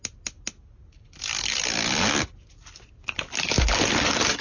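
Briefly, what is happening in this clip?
Plastic toy packaging being opened and handled.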